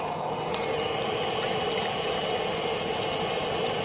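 Small electric water pump (a salvaged Mercedes circulation pump) running steadily, pushing water round the heater's hoses. A thin, steady high whine comes in about a second in.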